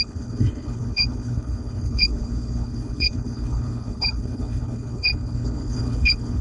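Inficon TEK-Mate refrigerant leak detector beeping at its steady idle rate, one short high beep about every second, while its probe is run over a refrigerator's evaporator: the unchanging slow rate means no leak is found there. A low steady hum runs underneath.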